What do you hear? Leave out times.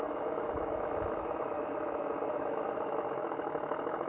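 A motor running steadily, its pitch drifting up and down.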